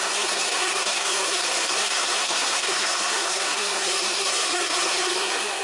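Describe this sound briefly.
Long freight train of engineering wagons rolling past on the main line: a steady rumble and clatter of wheels on rail.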